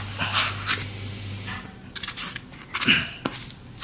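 Cardboard box and its inner packaging handled and pulled open by hand: scattered rustles, scrapes and small taps, over a low hum that stops about two seconds in.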